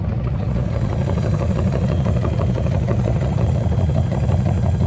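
1974 Chevy C50 tow truck's 400 small-block V8, just started, idling steadily with an even low throb.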